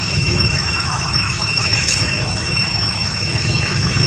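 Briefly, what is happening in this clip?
Steady, high-pitched insect chorus, a continuous shrill drone that holds one pitch.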